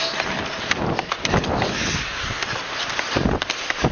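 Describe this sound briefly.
Hockey being played on the ice: a steady scraping hiss of skates, broken by many sharp clacks and knocks of sticks and puck and a few heavier thuds.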